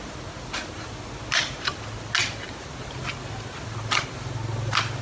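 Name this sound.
hoe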